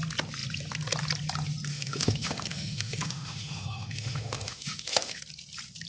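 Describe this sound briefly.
Wet sand-and-cement chunk crumbling apart by hand into a tub of water, with gritty crackling, splashing and dripping. Sharper splashes come now and then.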